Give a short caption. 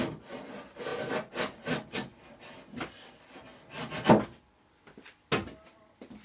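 A blade being worked along the glued seam between a double bass's back and its ribs to open it: irregular scraping and rubbing on wood.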